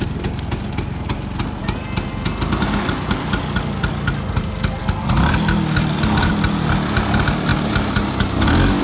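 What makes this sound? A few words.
scooter engine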